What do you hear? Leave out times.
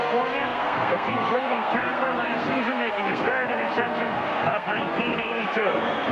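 Large stadium crowd cheering loudly and steadily after an interception, a mass of many voices at once.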